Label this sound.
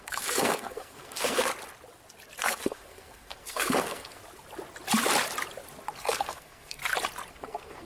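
water lapping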